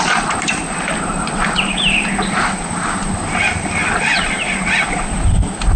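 Birds calling in the background, short harsh calls and chirps. A couple of low thumps near the end.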